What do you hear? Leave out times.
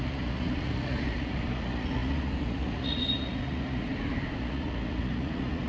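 A steady low hum and rumble.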